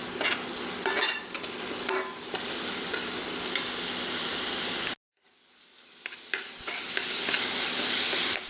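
Spiced tomato masala sizzling in a metal kadai while a metal spatula stirs it, scraping and clicking against the pan. The sound cuts out abruptly for about a second a little past halfway, then the sizzle fades back in louder, with more spatula clicks.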